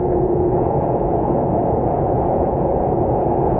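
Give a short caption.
Running sound inside a Sotetsu 9000-series electric train: a steady rumble of wheels on rail with the whine of its Hitachi IGBT VVVF inverter, traction motors and right-angle cardan drive.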